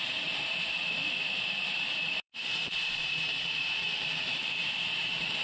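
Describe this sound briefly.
A vertical band saw running while ripping a wide wooden slab, with a steady high-pitched hiss and whine.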